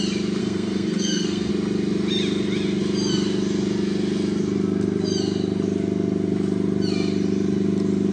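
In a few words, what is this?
animal calls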